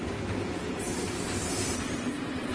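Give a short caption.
Freight train of coal wagons behind an ET40 electric locomotive passing through without stopping: a steady rumble and clatter of wagon wheels over the rail joints, with thin high wheel squeals now and then.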